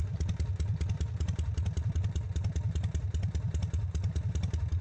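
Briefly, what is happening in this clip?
Harley-Davidson Shovelhead V-twin motorcycle engine idling, a steady rapid beat of firing pulses with no change in speed.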